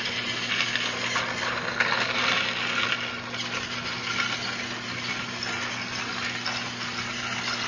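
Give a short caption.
Battery-powered toy train running on plastic track.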